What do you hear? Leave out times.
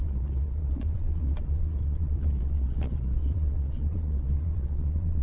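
Car driving over cobblestones, heard from inside the cabin: a steady low rumble of tyres and engine.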